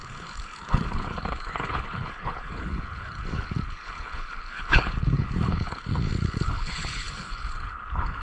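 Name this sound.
wind noise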